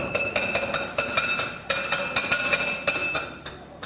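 Excavator-mounted hydraulic breaker hammering through the rock of a tunnel face: a rapid, even run of metallic blows with a ringing tone. It breaks off briefly near two seconds in, then stops about three and a half seconds in as the face is broken through.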